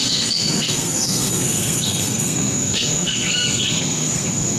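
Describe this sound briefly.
Tropical rainforest ambience: a steady high-pitched insect drone, with many short bird chirps and calls scattered throughout over a low steady rumble.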